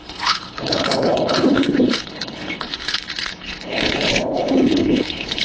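Rapid, irregular clicking and crackling, with a muffled lower rushing sound that swells twice for just over a second each.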